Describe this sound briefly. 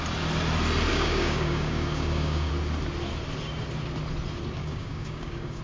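A motor vehicle passing along the street.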